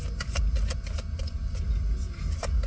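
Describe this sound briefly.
A tarot deck being shuffled by hand: a quick, irregular run of light card clicks and snaps over a steady low rumble.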